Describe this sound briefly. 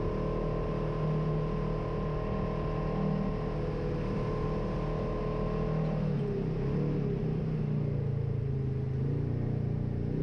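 Polaris RZR side-by-side's twin-cylinder engine running steadily under way, heard from inside the cab.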